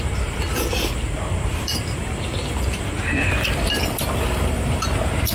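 Light clinks of chopsticks and spoons on ceramic bowls, a few scattered strokes, over soup simmering in a pot on a portable gas stove and a steady low rumble.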